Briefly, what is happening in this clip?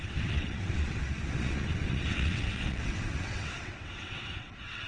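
Freefall wind rushing over the camera's microphone, loud and steady.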